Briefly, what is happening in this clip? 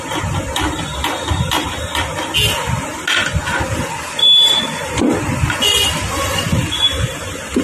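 Scattered metal clinks and knocks as the crankshaft and gearbox shafts of a TVS Star City 110 engine are handled and seated in the aluminium crankcase half.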